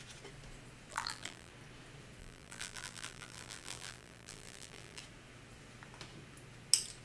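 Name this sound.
handling noise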